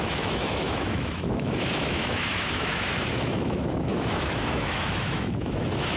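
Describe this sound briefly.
Wind rushing over a phone's microphone while skiing downhill, with the skis scraping and hissing over packed snow.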